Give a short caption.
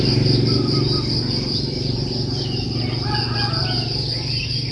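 Crickets trilling steadily in one high, unbroken tone.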